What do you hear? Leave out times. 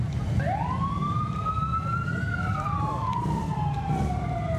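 Low steady rumble of many heavy touring motorcycles and trikes riding slowly in procession.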